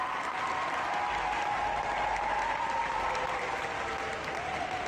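Crowd applauding, the clapping slowly dying down.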